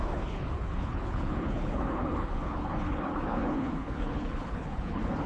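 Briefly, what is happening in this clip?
Wind rumbling over the microphone of a handlebar camera on a moving bicycle.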